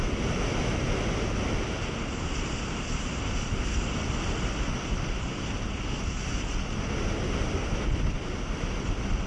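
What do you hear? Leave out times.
Jet ski running at speed with a steady engine hum and a thin high whine, under heavy wind rushing over the microphone and water spray hissing off the wake.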